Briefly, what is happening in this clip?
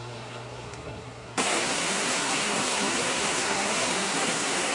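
A waterfall cascading over rock.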